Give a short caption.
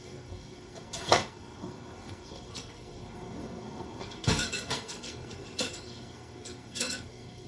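A few scattered sharp clicks and clatters.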